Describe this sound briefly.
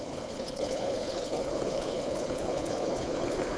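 Longboard wheels rolling on asphalt with rushing wind noise, growing steadily louder as the board picks up speed downhill.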